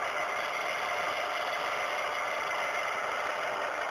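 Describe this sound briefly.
Model diesel locomotive's sound unit playing a steady diesel engine idle through a tiny speaker, thin and hissy with little bass.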